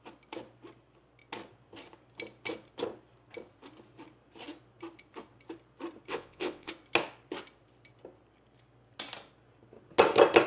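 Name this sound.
pouring liquid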